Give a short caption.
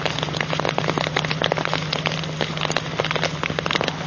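Rain pattering, a dense run of irregular ticks, over a steady low hum.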